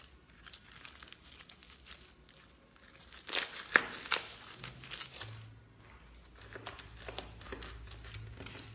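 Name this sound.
slime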